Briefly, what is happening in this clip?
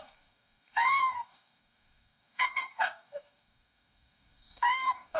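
Domestic cat meowing repeatedly.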